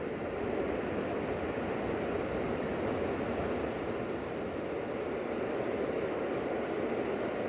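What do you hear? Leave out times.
Small waterfall splashing down a mossy rock face, a steady rush of falling water.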